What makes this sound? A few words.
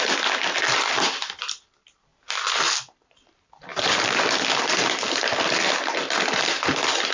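snack bag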